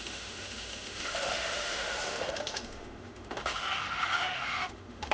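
Onion, red jalapeño and garlic sizzling in a stainless steel saucepan, then strawberry puree and water poured in and stirred with a spoon.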